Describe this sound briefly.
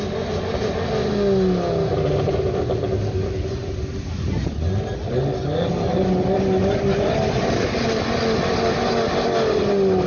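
Car engines accelerating away one after another, each rising in pitch and dropping back through the gears.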